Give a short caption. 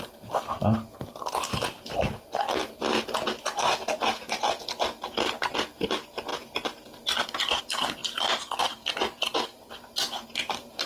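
Close-miked eating of crispy fried pig tail: sharp crunching bites and chewing, a dense run of crackly crunches.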